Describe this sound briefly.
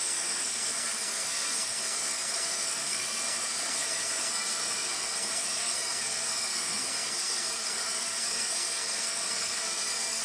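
Oxy-fuel torch flame hissing steadily while it heats a small steel part for case hardening.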